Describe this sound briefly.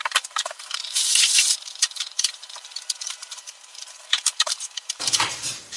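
Plastic parts of a split air conditioner's indoor unit clicking and clattering as they are unclipped and pulled out, with short bursts of plastic rustling between the clicks.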